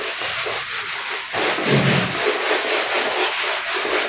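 Whiteboard duster wiping marker ink off a whiteboard, a faint rubbing with quick repeated strokes.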